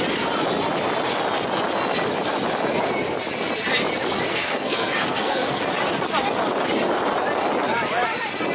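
Steady engine drone of a tour boat under way, with people's voices chattering.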